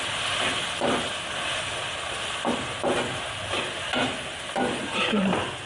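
Onions, tomatoes and spices frying in oil in an aluminium pot with a steady sizzle, while a metal spoon stirs and scrapes through them, knocking sharply against the pot about six times.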